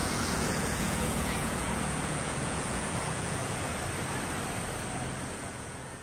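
Steady outdoor street ambience with a rushing noise of road traffic, fading out over the last second or so.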